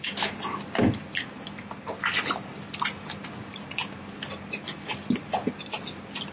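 Close-miked mouth sounds of a person chewing a bite of soft wheat roll: faint, irregular clicks and smacks, one louder about half a second in.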